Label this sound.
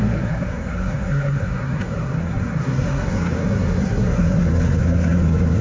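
car engine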